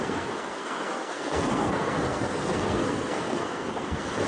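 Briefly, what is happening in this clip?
Small sea waves washing up on a sandy shore.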